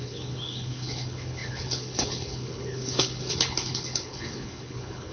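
Spotted dove's wings flapping in short claps against a near-silent background: a few about one and a half seconds in, then a quicker run around three seconds in.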